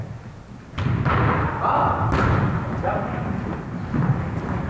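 Two sharp impacts of a volleyball, about a second apart, during play.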